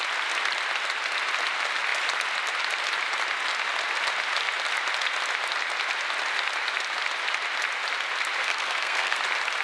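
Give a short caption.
A church congregation applauding steadily and without a break: the people's assent to the bishop's choice of the candidates for the priesthood.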